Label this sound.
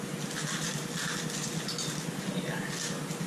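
plastic rustling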